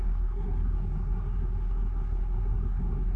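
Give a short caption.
Heavy machine's engine running steadily, heard from inside its cab: an even low rumble with a constant whine over it.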